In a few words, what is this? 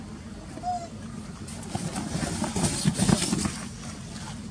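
monkeys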